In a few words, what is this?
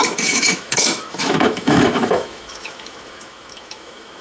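jar lid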